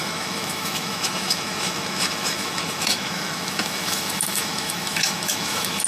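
Hands handling a cardboard camera box, making a few light clicks and taps on the cardboard over faint room hiss. The sharpest click comes about two and a half seconds in, and smaller ones follow towards the end.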